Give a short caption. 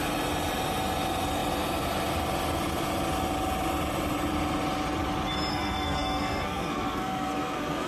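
Gantry-type CNC grinding machine running, its spindle-mounted grinding wheel working over the face of a machine-tool ram: a steady machine hum with several steady whining tones.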